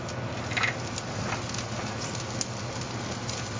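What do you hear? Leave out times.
A steak sizzling as it sears on a very hot Big Green Egg ceramic grill, a steady hiss with scattered sharp clicks and knocks of metal tongs and the lid.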